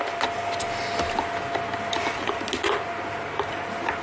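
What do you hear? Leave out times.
Clicks and knocks of a Bosch GHS 11 E demolition hammer's housing being handled and shifted on a bench.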